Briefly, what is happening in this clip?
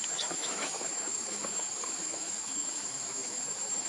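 Steady high-pitched insect drone from insects chirring in the vegetation.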